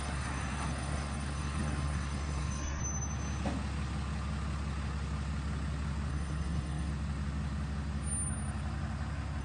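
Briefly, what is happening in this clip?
RAM 3500 pickup engine running steadily at idle while the truck moves slowly.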